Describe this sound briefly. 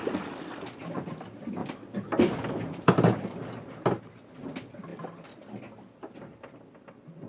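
Sailboat under way at sea.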